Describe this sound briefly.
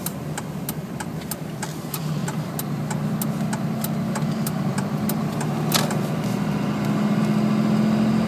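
Cummins 5.9-litre inline-six turbo-diesel droning steadily from inside the cab at about 2,000 rpm.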